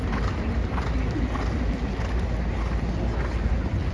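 Horses walking on the dirt footing of an indoor show arena, their hoofbeats faint and irregular over a steady low rumble.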